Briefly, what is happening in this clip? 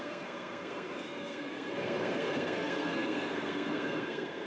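Intercity train hauled by an Sr1 electric locomotive passing close as it leaves the station.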